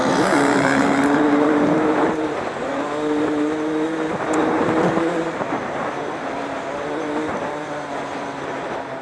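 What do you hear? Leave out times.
Two-stroke Honda CR125 dirt bike engine, heard from the rider's helmet camera, revving up and down as it runs through the gears.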